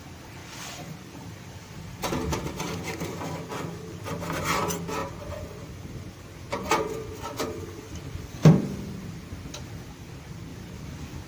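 Metal handling noises at a small electric toaster oven: scraping and rattling on the oven's wire rack from about one and a half seconds in, a few clicks, then the glass door shutting with one sharp clack about eight and a half seconds in, as a hardened steel knife blade is loaded for tempering.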